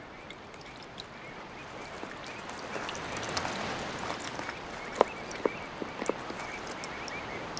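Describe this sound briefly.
Steady background chorus of calling animals, a high pulsing trill, over a soft hiss. Sharp clicks and taps come now and then.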